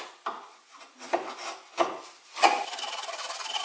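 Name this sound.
chisel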